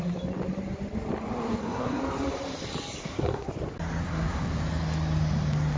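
Ferrari V8 sports car running at low revs as it rolls slowly past at close range. Its engine note holds steady, dips slightly about halfway through, and grows louder toward the end.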